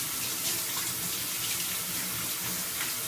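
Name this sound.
water tap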